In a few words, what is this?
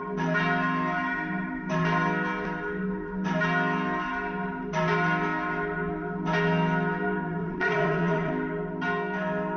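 church bell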